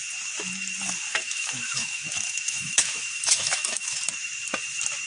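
Dry grass and twigs burning, with irregular crackling and sharp snaps, over a steady high-pitched tone. A brief low voice hum about half a second in.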